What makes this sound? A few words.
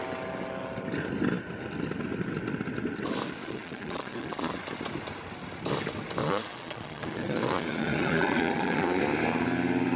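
paramotor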